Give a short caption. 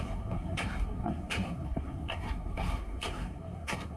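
Wooden spatula knocking and scraping against a nonstick frying pan while stirring thick curry.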